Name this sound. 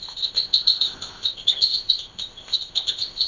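goldfinch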